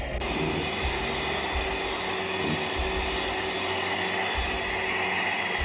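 Scarlett seven-speed electric hand mixer running steadily, its beaters whipping cream. It gets louder about half a second in.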